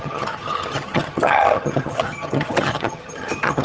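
Handling noises of a Land Rover Defender's glass sunroof being lowered and pressed down onto adhesive foam: a run of light knocks, clicks and rattles, with one louder sound about one and a half seconds in.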